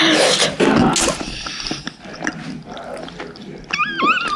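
Close-up chewing of a mouthful of chicken Alfredo pasta, with a loud noisy scuff in the first second and soft clicks after. Near the end comes a brief high, wavering squeal.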